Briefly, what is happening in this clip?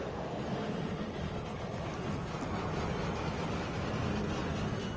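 Norfolk Southern freight train of gondola cars rolling past, a steady rumble and clickety-clack of steel wheels on the rails.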